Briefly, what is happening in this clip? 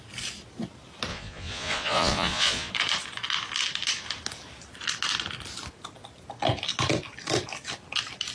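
Raccoon rummaging and eating from a plastic jar: irregular crunching, crinkling and scratching clicks in bunches.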